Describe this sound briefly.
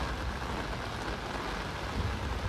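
Heavy rain falling steadily, a dense hiss.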